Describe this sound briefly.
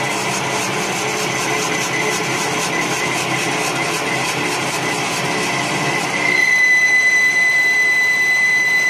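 CNC wood lathe turning a wooden spindle, its spinning stock and cutters running with a steady mechanical whirr of cutting.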